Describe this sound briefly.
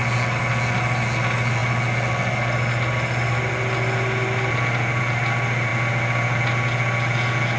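ShopTask lathe-mill combo's spindle running steadily with the chuck turning a steel bar: a constant low hum with a steady high whine over it.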